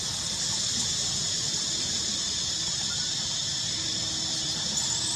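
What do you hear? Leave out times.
A steady high-pitched chorus of insects droning without a break, with a few faint short bird chirps late on.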